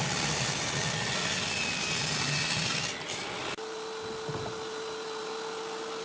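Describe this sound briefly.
Table saw ripping a wooden board: the spinning blade cutting through the wood with a steady motor hum underneath.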